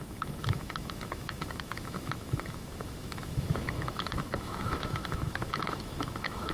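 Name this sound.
rain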